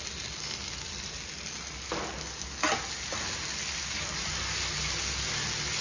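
Onions and freshly added chopped tomatoes sizzling in a kadai while being stirred with a perforated metal ladle. The ladle knocks sharply against the pan twice, about one and a half and two and a half seconds in, and the sizzle grows a little louder toward the end.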